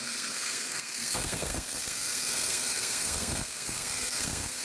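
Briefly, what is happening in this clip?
Dental air-polishing handpiece hissing steadily as its jet of air, water and bioglass powder blasts stains off the teeth, with a few brief lower surges along the way.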